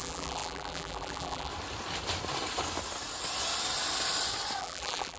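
Electric RC trucks driving on a leafy dirt trail: a faint motor whine over the hiss of tyres on leaves and dirt. The whine rises and falls in pitch between about three and five seconds in, then the sound fades.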